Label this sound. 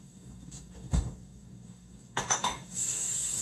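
water tap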